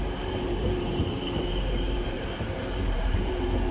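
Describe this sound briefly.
Two coupled Class 185 diesel multiple units running past, their diesel engines rumbling under a few steady tones with wheels on the rails.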